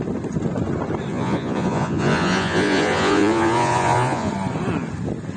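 Trials motorcycle engine running on a rough, irregular throttle, then revving hard for about two seconds, starting a couple of seconds in, as the bike climbs past close by.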